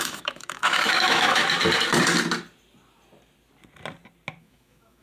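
Plastic chattering-teeth pirate skull toy clattering with a rapid mechanical rattle. The rattle stops abruptly about two and a half seconds in, followed by a couple of faint clicks.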